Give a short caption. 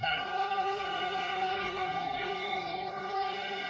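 Diesel-hauled passenger train: a low engine hum as the locomotive approaches.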